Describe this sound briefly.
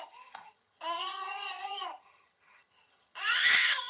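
Young infant cooing and babbling in three drawn-out, high-pitched vocal sounds separated by short pauses, the last one the loudest.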